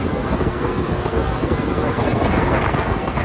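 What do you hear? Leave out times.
Traffic noise with wind rushing over the microphone, heard from a moving motorbike.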